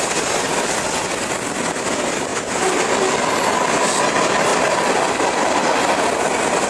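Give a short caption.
Freight locomotive's air horn sounding a crossing warning as the train approaches.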